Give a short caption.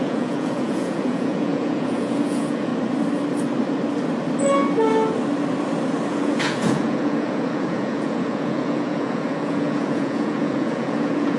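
An R160 subway train heard from inside the car as it pulls out of a station and runs on: a steady rumble of wheels on rail under a low, pulsing hum.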